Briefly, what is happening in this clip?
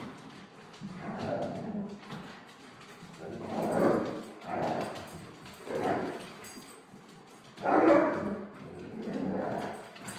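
Akitas vocalizing during rough play.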